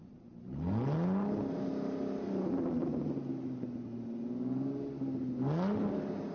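Car engine revving: the pitch climbs sharply about half a second in and holds high and steady, then rises again in a second short rev near the end.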